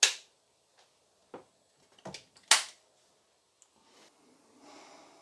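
Plastic rocker switch on a wall socket clicking as the dishwasher's power is switched off: a sharp click just after the start, two softer knocks, and another sharp click a little before three seconds in.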